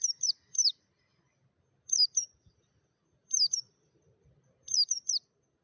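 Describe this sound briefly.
White-eye (pleci) calling.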